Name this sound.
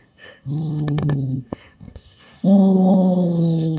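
dog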